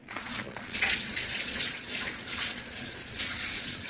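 A kitchen tap running, water splashing into the sink in a steady hiss that starts just after the beginning.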